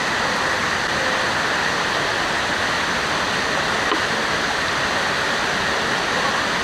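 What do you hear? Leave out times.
River water rushing steadily.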